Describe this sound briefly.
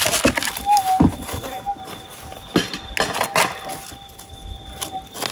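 Fingers scraping and picking dirt and small stones out of a bedrock crevice: irregular small crunches, scrapes and clicks.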